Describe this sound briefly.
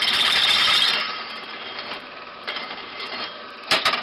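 Drill press running with a freshly sharpened twist bit drilling through a steel square tube.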